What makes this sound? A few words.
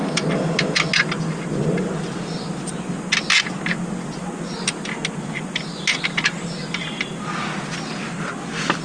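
impact wrench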